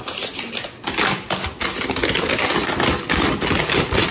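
Sheet of paper being picked up and unfolded by hand: a run of quick crackles and rustles, starting about a second in.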